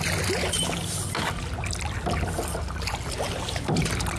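Kayak paddling: the paddle dips and splashes in the water, with two sharper strokes about one and a half seconds in and near the end, over a steady low rumble.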